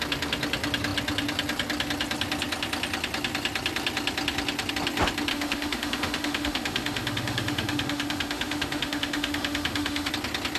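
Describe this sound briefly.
Eicher Jumbo 20.16 truck's diesel engine running steadily with a rapid metallic knock. The knock comes from a broken inlet valve seat in cylinder 3: the seat has broken, the inlet valve has dropped, and seat fragments on the piston are striking the valve, which also makes the engine misfire.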